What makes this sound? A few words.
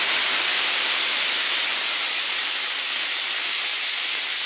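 hiss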